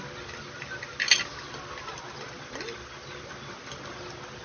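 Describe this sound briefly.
A dog eating from a metal bowl: small scattered clicks and taps.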